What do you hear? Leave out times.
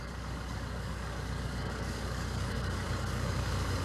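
Severn-Lamb Bo-Bo diesel-hydraulic narrow-gauge locomotive running steadily as it hauls a train of open wagons.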